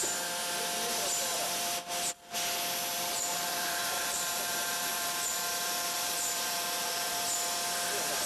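Electro-resistance forging machine running: a loud, steady mechanical whine and hiss with several steady tones, and a faint high chirp repeating about once a second. The sound drops out briefly near two and a half seconds in.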